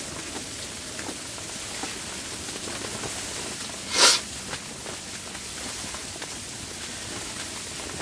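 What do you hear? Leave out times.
Falling snow pattering and hissing steadily against the microphone and gear during a snowstorm.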